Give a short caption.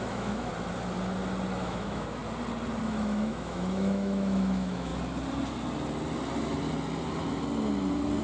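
Heavily loaded light-duty diesel dump trucks climbing a steep hill. Their engines strain under the sand load, and the pitch rises and falls again and again as they rev and change gear, over steady road-traffic noise.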